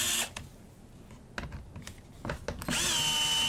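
DeWalt cordless driver backing out screws in short runs: a whine that stops just after the start, a few light clicks, then a second run about three seconds in that spins up to a steady whine.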